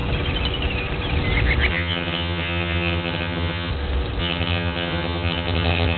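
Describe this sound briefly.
Several wild birds chirping and whistling.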